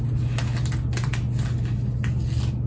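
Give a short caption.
Plastic candy wrappers crinkling in irregular small crackles and clicks as Takis lollipops are unwrapped and handled, over a steady low hum.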